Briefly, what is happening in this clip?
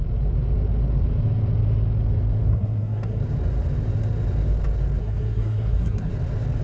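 Diesel engine of a piece of heavy logging equipment running steadily with a low rumble.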